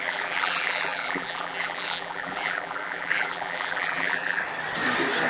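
Several wild birds calling over one another, with short calls that recur every second or so over a steady chorus.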